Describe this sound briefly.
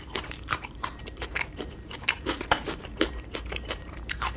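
Close-miked eating: a person chewing and biting food with wet mouth sounds and frequent crisp crunches, irregular and continuous.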